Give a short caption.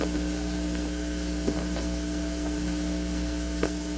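Steady electrical mains hum with a buzzy, tonal drone, running unchanged. A few faint short clicks and knocks break through it now and then.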